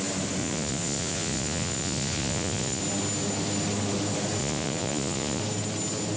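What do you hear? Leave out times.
Marine One, a Sikorsky VH-3 Sea King helicopter, starting up on the ground.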